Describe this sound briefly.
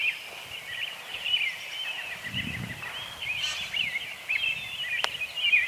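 A chorus of many small birds chirping and chattering without pause.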